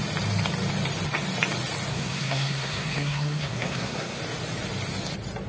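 A puri deep-frying in hot oil in an aluminium kadhai: a steady sizzling hiss with small crackles. The sizzle falls away near the end.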